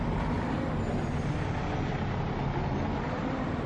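A heavy vehicle's diesel engine running steadily: a low drone under a steady rush of noise.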